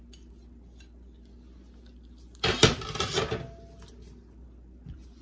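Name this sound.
bowl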